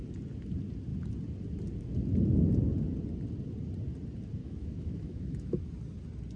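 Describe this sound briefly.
Rolling thunder over steady rain. Several low rumbles rise above the rain's hiss.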